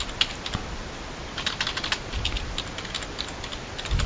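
Computer keyboard keys tapped in a short, irregular run of faint keystrokes as a decimal number is typed in.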